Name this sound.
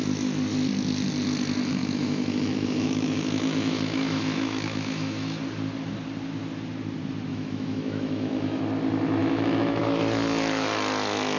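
go-kart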